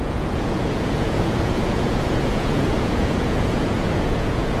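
Wind blowing steadily, an even rushing noise that swells a little over the first couple of seconds and then holds.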